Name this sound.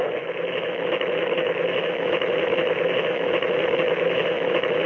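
toy car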